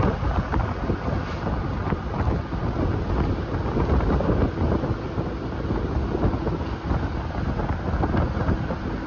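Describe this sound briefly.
Wind rushing and buffeting against the microphone of a moving car, over steady road noise.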